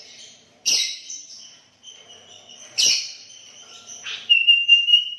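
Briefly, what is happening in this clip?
Caged sooty-headed bulbul singing in short, bright bursts of chattering whistled notes separated by pauses, two of the phrases ending in a longer held whistle.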